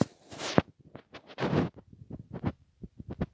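Handling noise from the hand-held recording device: a quick, uneven run of small clicks and knocks, with two short rubbing rustles about a second and one and a half seconds in.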